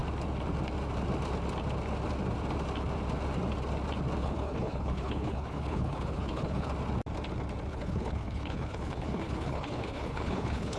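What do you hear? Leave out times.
Steady rain falling during a thunderstorm.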